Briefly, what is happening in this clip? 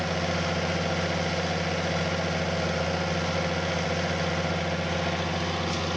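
Farm tractor engine running under load while pulling a disc tillage implement through the field, a steady engine note that holds one pitch throughout.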